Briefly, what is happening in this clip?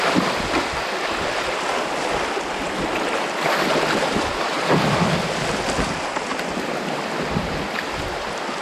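River rapids rushing and splashing around a canoe, with irregular splashes and wind buffeting the microphone.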